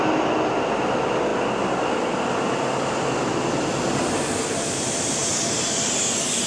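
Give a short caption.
Class 43 HST power car's diesel engine running as the train pulls away and passes close by, loudest as the power car goes past.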